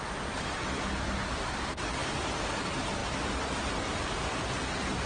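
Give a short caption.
Steady rush of running water in a cave, growing slightly louder as it goes on.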